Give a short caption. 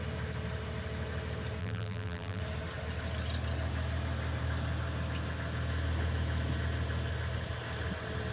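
Engine of an open safari game-drive vehicle idling steadily, heard from inside the vehicle while it stands still.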